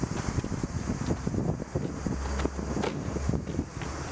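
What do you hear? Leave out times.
Outdoor background noise of traffic and wind on the microphone, changing abruptly several times.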